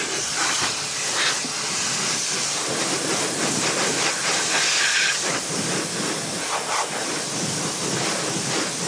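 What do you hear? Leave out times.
Pressure washer jet spraying water against an alloy wheel and tyre, rinsing off foaming wheel cleaner: a steady hiss of spray.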